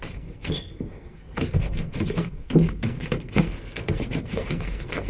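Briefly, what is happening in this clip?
Three-week-old Goldador puppies scrambling around a plastic paddling pool: a steady scatter of scrabbling claws, rustling blankets and soft thumps.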